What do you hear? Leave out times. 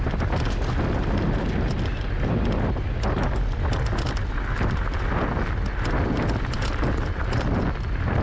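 Wind rumble on the microphone and a knobbly bike tyre crunching over gravel as the bike is ridden fast along a track.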